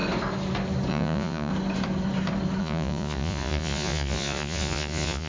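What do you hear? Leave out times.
Anchor windlass hauling in anchor chain: a steady motor hum, with the chain clanking link by link over the gypsy and down the hawse pipe into the chain locker.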